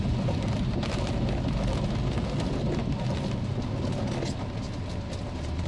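Rain falling on a moving car, with a steady low rumble of road and engine noise.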